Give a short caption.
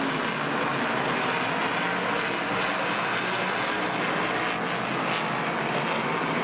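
A field of race cars running laps, their engines rising and falling in pitch as they come past and go round the track, several cars heard at once.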